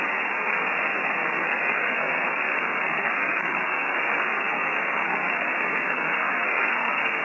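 Steady shortwave static hiss from a software-defined radio receiver tuned to the 20-metre amateur band in upper sideband, with no station transmitting on the frequency. The hiss is cut off sharply below and above the narrow voice passband of the receiver's filter.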